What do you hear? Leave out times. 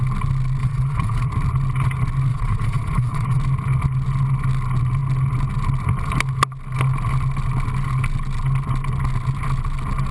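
Steady rolling and wind rumble from a mountain bike ridden fast down a dirt and gravel trail, picked up by a camera mounted on the bike or rider.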